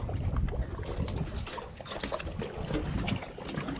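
Light water trickling and splashing as a magnet-fishing rope is drawn slowly in through the water, with faint small ticks over a low, steady rumble.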